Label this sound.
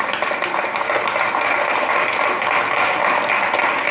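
applause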